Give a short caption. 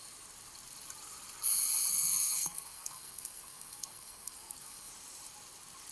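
Underwater ambience recorded by a scuba diver: a steady faint hiss with light crackling.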